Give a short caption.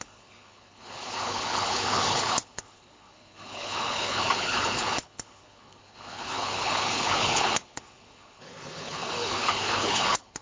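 A pull-up diaper making machine running in a repeating cycle.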